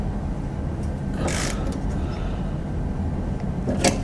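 A steady low mechanical hum with hands working on parts under a car's front end: a short scrape about one and a half seconds in, then two sharp clicks near the end.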